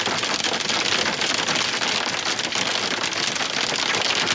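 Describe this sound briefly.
Heavy rain, with hail in it, pelting a car's windshield and roof, heard from inside the moving car as a dense, steady patter of countless small hits.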